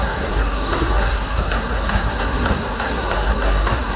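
Computer mouse scroll wheel clicking as a page is scrolled: a run of light ticks, about three to four a second, starting about a second in, over a faint low hum.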